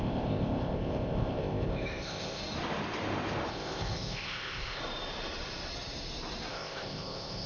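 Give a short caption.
Maoxing MX700-1200 vacuum forming machine running with steady machine noise.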